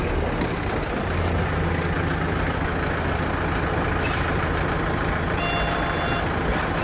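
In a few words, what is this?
bus engine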